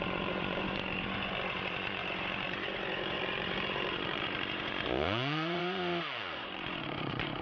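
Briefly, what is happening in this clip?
Stihl 460 Magnum two-stroke chainsaw running hard while cutting through a tree trunk, its engine pitch rising and falling several times as the throttle is worked.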